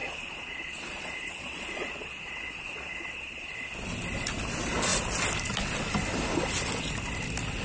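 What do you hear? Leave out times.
A night chorus of calling animals: a steady high trill.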